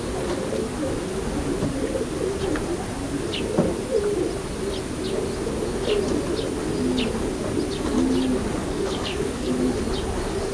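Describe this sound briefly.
Racing pigeons cooing without a break, many coos overlapping, with short high chirps of small birds scattered throughout.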